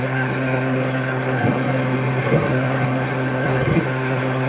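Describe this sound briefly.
Vögele Super 1800-1 tracked asphalt paver's diesel engine running at a steady speed as it crawls up the ramps onto a lowbed trailer.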